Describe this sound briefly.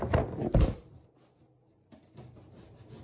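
Handling noise indoors: a short rustle.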